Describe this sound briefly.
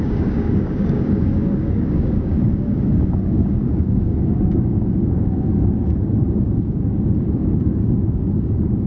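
Boeing 787-9 cabin noise from a window seat as the airliner rolls on the ground: a steady, dense low rumble of engines and airframe.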